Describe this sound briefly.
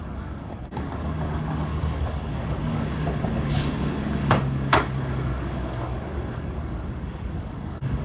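Skateboard wheels rolling over pavement and polished stone ledges, with repeated sharp cracks of boards popping and landing.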